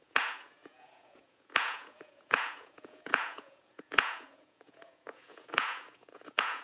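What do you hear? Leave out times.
Knife chopping on a cutting board.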